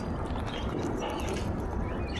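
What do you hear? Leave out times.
Alexandrine parakeet feeding at a window-sill feeder: a few scattered sharp clicks of seed-cracking over a steady low background rumble.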